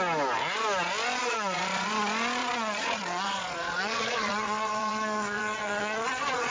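Mini speedboat's engine running hard, its pitch swooping up and down several times and then holding a steadier high note before changing again near the end.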